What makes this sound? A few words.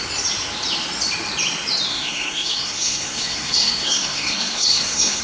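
birds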